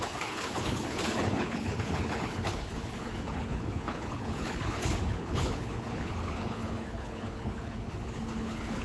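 Leach rear-loader garbage truck running with its hopper full of demolition wood, a steady engine and hydraulic drone under repeated sharp cracks and clatter as the lumber is crushed.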